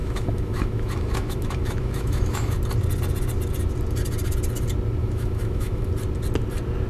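Flat hand file scraping over a small steel pin clamped in a vise, over a steady low hum.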